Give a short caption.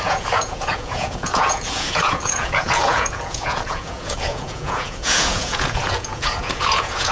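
Dogs playing rough in snow, giving short, irregular dog noises.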